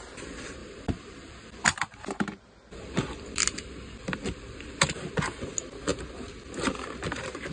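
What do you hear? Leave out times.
Cardboard box and clear plastic tray of a die-cast toy car being handled and pulled open: irregular clicks, taps, scrapes and plastic crackling.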